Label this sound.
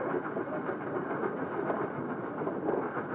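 steam locomotive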